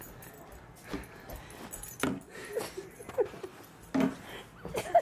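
A puppy plays with an empty plastic water bottle: the bottle crackles and knocks a few times, and there are short whines near the end.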